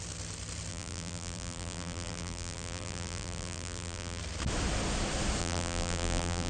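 Two supercharged nitromethane V8 Funny Car engines running loud and steady on the starting line, then launching at full throttle about four and a half seconds in, the sound jumping to a much louder, rougher roar that keeps building.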